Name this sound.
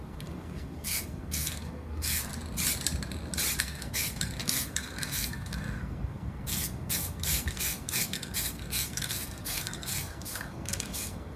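spray can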